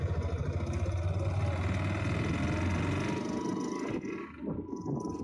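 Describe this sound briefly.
Motorcycle engine running steadily while riding in slow traffic, heard close up from the bike.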